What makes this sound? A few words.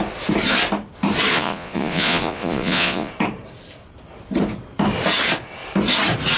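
hand plane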